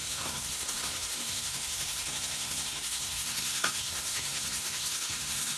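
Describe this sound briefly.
Pork-wrapped rolls sizzling steadily as they fry in a pan, with a few sharp clicks and knocks scattered through.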